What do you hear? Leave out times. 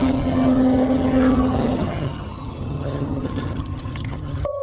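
Turbocharged Lynx snowmobile engine running at a low steady speed.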